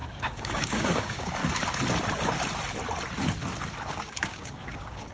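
Water splashing and sloshing in a swimming pool, irregular and noisy with scattered small slaps.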